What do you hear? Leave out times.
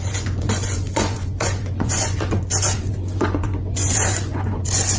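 Glued plastic cover strip being pried and peeled off an all-in-one PC's bezel with a plastic spudger: irregular clicks, small cracks and scraping as the adhesive lets go.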